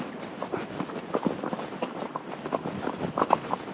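Hoofbeats of a ridden horse on a dirt and gravel track: a quick, uneven run of short knocks, several each second.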